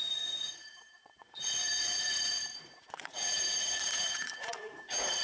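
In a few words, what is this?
smoke alarm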